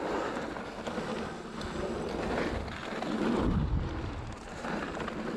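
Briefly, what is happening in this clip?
Mountain bike rolling fast down a dirt and gravel trail: tyres on loose ground, the bike rattling over bumps, and wind on the microphone, with several louder knocks from landings and rough patches.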